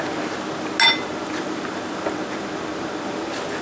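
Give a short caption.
A plastic spoon scooping powdered sugar and clinking against the mixing bowls while it is stirred into the warm gelatin mixture. Scattered sharp taps.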